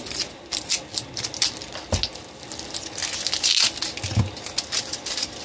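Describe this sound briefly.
Clear plastic wrap and tape being cut and torn off a bundle of cylindrical lithium-ion cells.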